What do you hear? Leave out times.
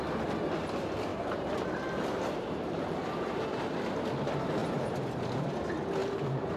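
Two small cars driving round the vertical wooden wall of a well of death: a loud, continuous rumble of their engines and of tyres rolling over the wooden planks.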